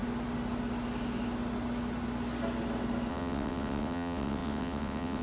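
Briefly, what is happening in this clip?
Steady low electrical or mechanical hum with a constant hiss of room noise, one unchanging pitch throughout.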